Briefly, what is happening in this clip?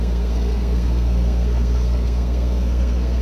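Minibus engine and road noise heard from inside the cabin, a steady low drone.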